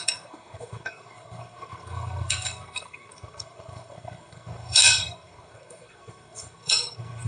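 Metal spoon clinking against a glass bowl while stirring a chickpea and potato chaat: a few sharp clinks, the loudest about four and a half seconds in, with duller scraping of the soft food between them.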